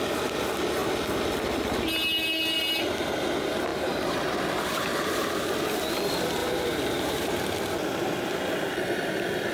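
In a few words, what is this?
vehicle horn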